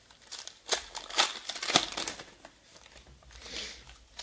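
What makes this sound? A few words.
card pack wrapper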